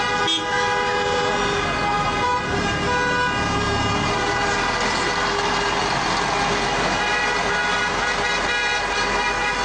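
Horns blaring without a break, several steady tones sounding together over street noise.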